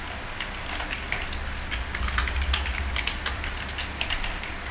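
Typing on a computer keyboard: a run of quick, irregular keystrokes over a low, steady hum.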